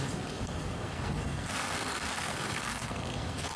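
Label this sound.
pouring grain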